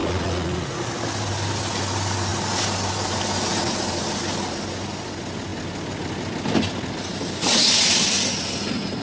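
City bus engine running as it pulls up to the stop, then a knock and a loud, sudden hiss of compressed air near the end as the pneumatic doors open.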